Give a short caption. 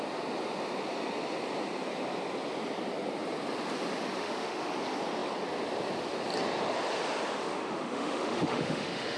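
Gulf surf breaking steadily on the beach, with wind on the microphone.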